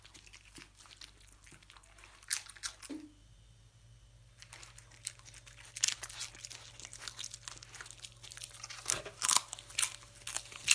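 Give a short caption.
A dog crunching and chewing crisp scorched rice crust (nurungji).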